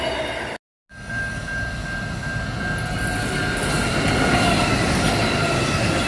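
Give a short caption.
Intermodal container freight train passing at speed: a steady loud rumble of wagons with wheels clicking over the rail joints.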